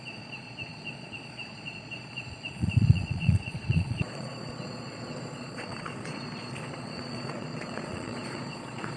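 Night insects chirping: one high chirp pulsing evenly about four times a second over steady, higher insect trills. The pulsed chirping stops about four seconds in, just after a few low thumps.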